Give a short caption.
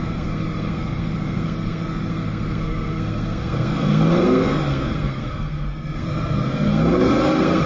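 First-generation Chevrolet Camaro's engine idling steadily.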